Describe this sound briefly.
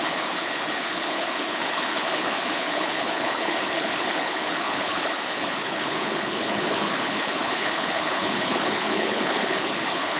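Heavy downpour of rain pelting onto standing water over a flooded lawn and driveway, a steady, dense hiss.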